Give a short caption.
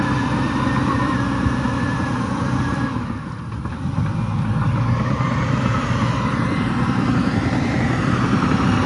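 CAT D7R bulldozer's diesel engine running steadily under load as it pushes through brush.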